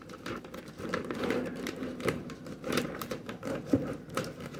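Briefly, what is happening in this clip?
Bangles clinking on a wrist and a thin clear plastic sheet crinkling as hands handle it against a cardboard box, in a stream of irregular clicks and rustles.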